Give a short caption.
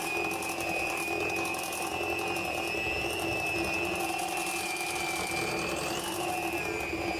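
Electric hand mixer running steadily, its beaters churning through thick cookie dough as the sourdough starter is mixed into the creamed butter and sugar. A steady high motor whine that wavers slightly in pitch as the beaters work the dough.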